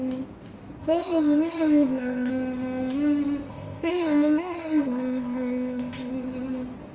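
A voice humming a short tune in repeated phrases, each wavering phrase ending on a long held note, with brief pauses between them.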